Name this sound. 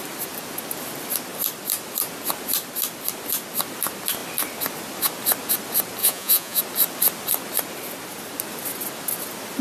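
ink pad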